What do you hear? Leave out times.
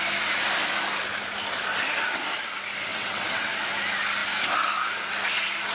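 Several 1/8-scale radio-controlled late model race cars lapping an oval together, their small engines whining past the microphone in waves that rise and fall, with a steady low hum underneath.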